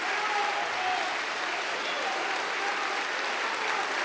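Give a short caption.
A large audience applauding steadily in a standing ovation.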